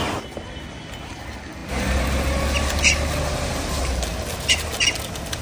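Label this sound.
biscuits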